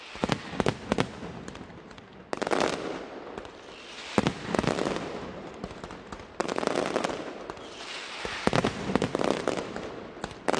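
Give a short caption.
Mascletà.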